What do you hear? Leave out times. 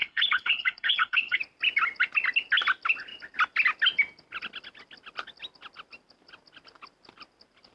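Caged decoy bulbul singing: long runs of rapid, bubbly chirping notes in two bouts, with a short lull between them.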